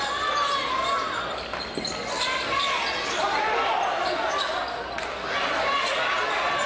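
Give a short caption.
Basketball being dribbled on a hardwood gym floor during play, with spectators talking throughout in the reverberant hall.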